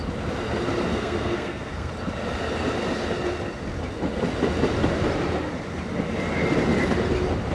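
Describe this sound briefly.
Amtrak passenger train led by a GE Genesis diesel locomotive: a short toot of its chime horn.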